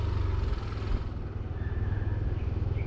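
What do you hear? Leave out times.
A vehicle's engine running steadily while riding along a street, with wind rumbling on the microphone.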